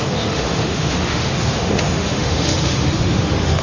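A faint insect, likely a cricket, chirping: a short, high-pitched chirp repeated about every half second over quiet woodland background.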